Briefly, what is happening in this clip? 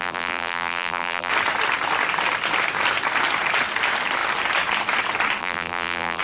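Audience applauding, dense and steady clapping from a seated crowd.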